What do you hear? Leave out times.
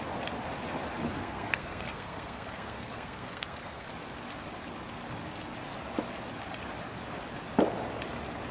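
Crickets chirping steadily in a fast, even high-pitched rhythm over the crackle and sharp pops of a large fire burning old lumber and trees.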